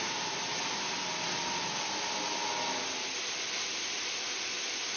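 3-axis CNC vertical machining center running with a steady hiss. A faint whine fades out about three seconds in.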